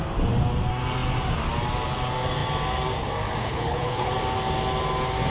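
A steady engine drone whose pitch drifts slowly, over a low rumble on the microphone that swells near the end.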